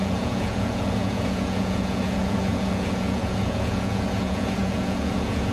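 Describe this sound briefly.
Chevrolet Silverado pickup's engine idling steadily: an even hum with a strong low drone that does not change.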